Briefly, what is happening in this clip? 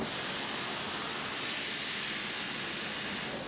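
Sergiani LAS 230 door-frame press at work.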